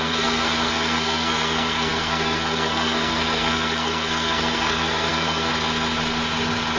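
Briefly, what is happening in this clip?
Emco Maximat V10-P metal lathe, its motor run from a variable-frequency drive. It spins up with a rising hum, runs steadily with a high thin whine above.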